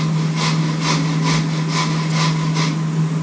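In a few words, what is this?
knife chopping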